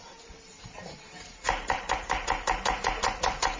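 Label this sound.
knife chopping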